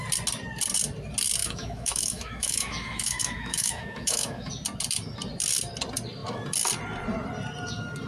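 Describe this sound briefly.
Socket ratchet wrench working the bolt that holds the ABS sensor on a scooter's rear wheel, to remove the sensor.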